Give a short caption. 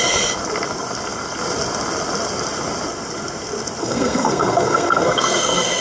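A scuba diver breathing through a regulator underwater.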